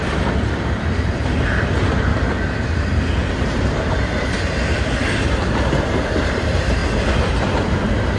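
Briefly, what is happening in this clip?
Double-stack intermodal freight train's container-laden well cars rolling past at close range, a steady low rumble and rattle of car bodies and steel wheels on the rails.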